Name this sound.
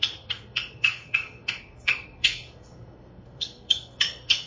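parrot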